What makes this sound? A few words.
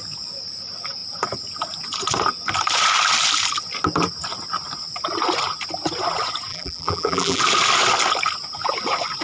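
water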